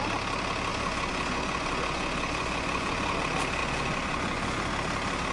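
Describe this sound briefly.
City transit bus idling: a steady engine drone with a few steady higher tones held over it.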